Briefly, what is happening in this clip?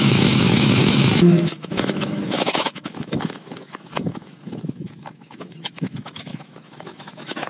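Air impact wrench hammering bolts loose on an old motorcycle.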